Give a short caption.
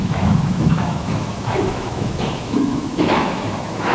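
A horse's hooves thudding on the sand floor of an indoor arena as it canters loose, with occasional faint voices.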